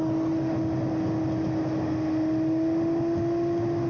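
Car driving at speed: a steady whine that rises slightly in pitch, over road and wind noise, starting abruptly just after the start.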